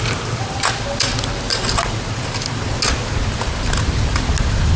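About half a dozen sharp, irregularly spaced clicks over a faint low rumble.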